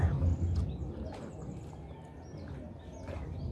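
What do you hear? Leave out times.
A person eating with their hands.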